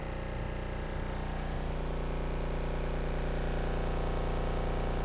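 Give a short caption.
A 30 Hz bass test tone played loud through an RE Audio 15-inch subwoofer in a car's boot.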